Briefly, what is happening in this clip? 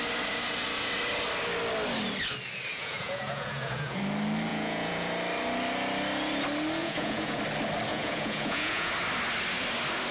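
C4 Corvette drag car launching and accelerating hard down the strip. Its engine is loud and at high revs, and the pitch climbs in steps as it shifts up through the gears.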